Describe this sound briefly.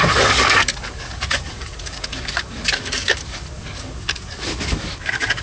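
Hands handling crystal radio kit parts, fitting the cardboard tuner coil tube into its housing.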